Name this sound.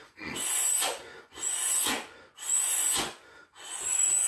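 breathing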